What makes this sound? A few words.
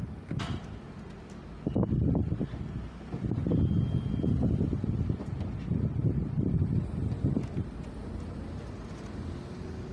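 wind noise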